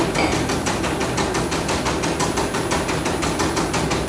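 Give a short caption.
Portable computerized embroidery machine stitching, its needle mechanism running in a rapid, even chatter of stitches, a test run after the bobbin case has been replaced.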